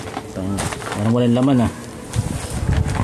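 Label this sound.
voice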